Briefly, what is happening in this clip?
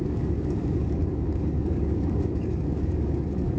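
Steady low roar inside the cabin of an Airbus A321 in flight, engine and airflow noise heard at a window seat.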